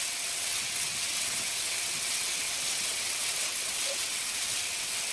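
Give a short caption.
Ice blown at force through a large flexible plastic hose into a boat's fish hold, making a steady high rushing noise.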